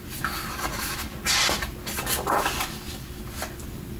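Paper page of a hardcover picture book being turned, a few soft rustles and swishes of the sheet, the loudest about one and a half seconds in and again near the middle.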